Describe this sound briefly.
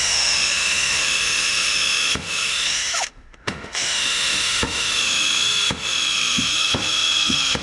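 Power drill with an 8 mm bit boring into timber framing for a screw bolt. A few short trigger blips.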